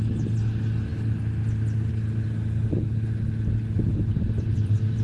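Steady low drone of a small engine running, with faint short high-pitched chirps over it.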